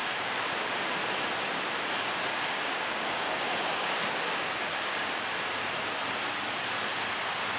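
Steady, even rushing noise, without breaks or distinct events.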